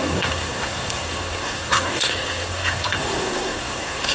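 A few light clicks and taps of a sheet-brass bracket being handled against a carbon-fibre engine shroud, the sharpest about two seconds in, over a faint low hum that stops about three seconds in.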